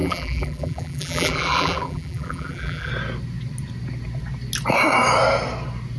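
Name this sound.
breathing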